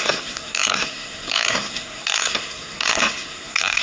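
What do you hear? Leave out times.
Butterfly key winding the mainspring of a French Bontems singing bird automaton movement, its click ratchet sounding.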